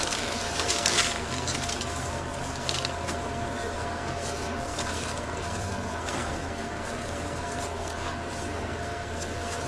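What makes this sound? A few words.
machine hum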